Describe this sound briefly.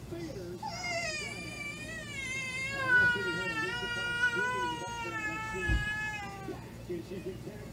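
A baby crying in the distance: faint, wavering wails that rise and fall in pitch. Shorter cries come first.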